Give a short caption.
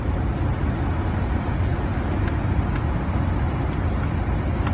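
Steady low cabin noise of a 2010 Ford Edge with the engine running and the climate-control fan blowing.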